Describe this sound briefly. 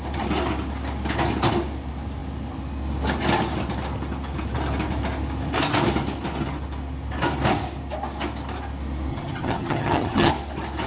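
Komatsu hydraulic excavator's diesel engine running steadily while the steel bucket digs rock.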